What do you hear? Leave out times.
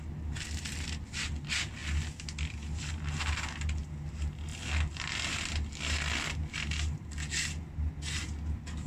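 Socked feet treading on and grinding cooked french fries against a tile floor: many irregular squashing and scraping strokes. A steady low hum runs underneath.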